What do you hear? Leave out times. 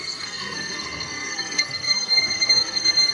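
Factory metalworking machinery running with a steady high-pitched metallic squeal over a noisy clatter.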